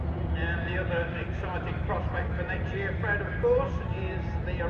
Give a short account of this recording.
500 cc motorcycle race ... part two ... Starkeys ... Donington Park ... the race and associated noise ... Sony ECM 959 one point stereo mic to Sony Minidisk ...